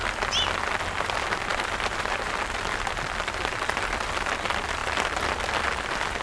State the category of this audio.
Soundscapes > Nature